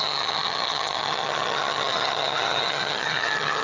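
Basketball bouncing on a court amid steady crowd and game noise.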